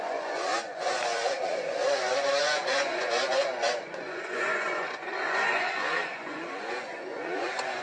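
Yamaha 125 cc two-stroke dirt bike engine running, its pitch rising and falling as the throttle is blipped, with a few clattering knocks about a half to three and a half seconds in.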